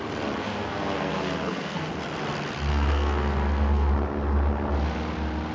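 Propeller aircraft engine droning steadily over a rushing noise, growing louder and deeper about three seconds in.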